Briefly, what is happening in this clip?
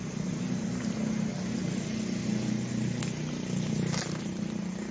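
Road traffic going by on the adjacent road.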